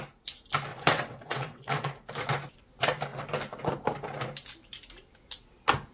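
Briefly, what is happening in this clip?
Plastic and glass makeup items clicking and knocking as they are picked out of an acrylic drawer organizer and set into the divided compartments of a padded makeup case, in irregular runs of taps and clatter with brief pauses.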